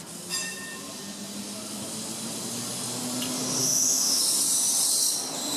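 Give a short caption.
Double-deck electric tram rolling past on street track, its running rumble building as it nears.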